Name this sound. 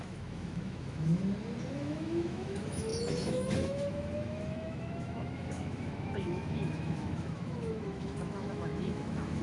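bus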